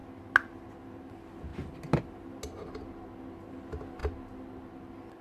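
Steel gears and a bearing being handled and fitted into the gearbox housing of a Hilti TE905 demolition hammer: a few scattered sharp metal clicks and knocks, the loudest about half a second in, over a faint steady hum.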